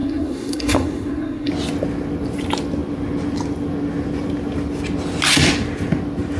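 A dog's claws clicking lightly on a wood floor as it noses at a slice of bread, with one louder short noise about five seconds in, over a steady low hum.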